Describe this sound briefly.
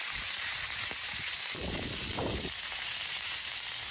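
Oil and strips of pork belly sizzling steadily on a hot stone slab, with a few soft bumps of a metal spatula pressing and scraping the meat.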